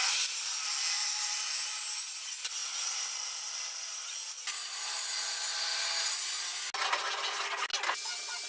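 Table saw cutting a pine board with its blade tilted for a bevel: a steady, hissing rip through the wood. It comes in several spliced takes that change abruptly about 4.5, 6.5 and 8 seconds in.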